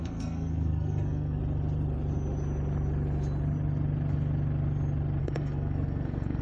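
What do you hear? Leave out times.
Single-deck bus engine running, heard from inside the passenger cabin.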